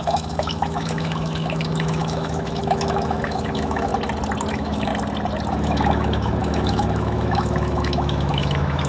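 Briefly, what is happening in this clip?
Water trickling and splashing down a carved wooden fountain, growing gradually louder as the pump's ball valve is opened up toward full flow, with a low hum underneath.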